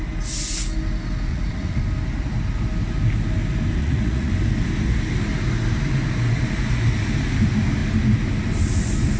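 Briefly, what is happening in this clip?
ICE 3 high-speed train rolling slowly into the platform close by, a steady rumble of wheels and running gear that grows louder as the cars pass.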